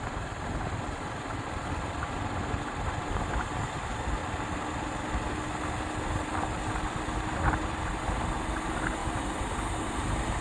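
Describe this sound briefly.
Motorcycle on the move: a steady engine hum and road noise.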